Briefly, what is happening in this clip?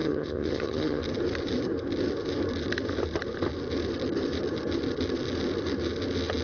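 Steady loud rush of wind on the microphone, mixed with tyre and drivetrain noise from a road bicycle racing at speed, with scattered small clicks and rattles.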